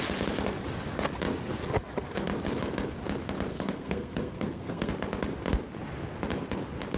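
Aerial fireworks crackling: a rapid, irregular string of small sharp bangs and pops from bursting shells, with a brief hiss at the start and one heavier boom about five and a half seconds in.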